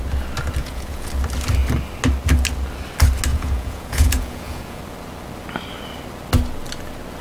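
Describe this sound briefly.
Irregular clicks and taps of chopsticks against plates and takeout containers while eating.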